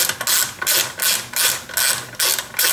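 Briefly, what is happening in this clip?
Scattered knocks and clicks of a plastic engine top cover being fitted and clipped onto the shroud.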